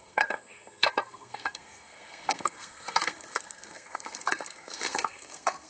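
A metal pressure-cooker pot and a plate clinking and knocking together as the pot is turned upside down onto the plate to turn out a baked cake. A scatter of sharp clinks and taps, several in quick succession.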